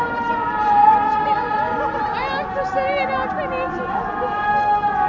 call for prayer, singing, people walking by
Istanbul/Istanbul Province, Turkey